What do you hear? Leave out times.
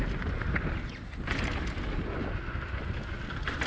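Mountain bike rolling down a dirt flow trail: steady wind noise over the microphone with low tyre rumble. It swells and eases with speed and is broken by a few sharp knocks from bumps.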